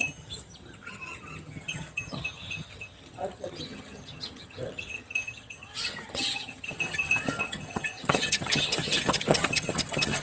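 Livestock-yard sounds: scattered short animal calls and high chirps, with clicking and rattling that grows denser over the last three seconds.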